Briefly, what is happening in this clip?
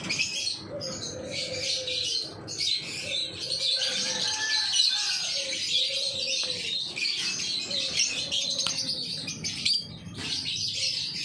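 A flock of caged birds chirping and chattering.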